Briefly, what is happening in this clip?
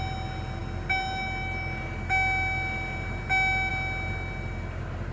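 Key click.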